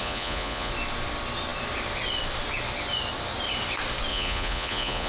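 A bird calling with short, falling chirps about twice a second, over a steady background hiss. A few light clicks come from hands working the carburetor throttle linkage.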